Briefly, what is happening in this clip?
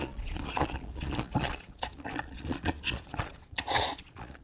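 Close-miked eating of cup ramen: noodles slurped and chewed, with many short wet mouth sounds and stretches of hissing slurp.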